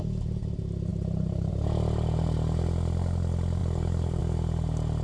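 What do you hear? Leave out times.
Turbocharged 2.0-litre four-cylinder (EA888) of a 2019 VW Jetta GLI with an aftermarket intake, turbo inlet and turbo muffler delete, heard at the exhaust tip just after a cold start.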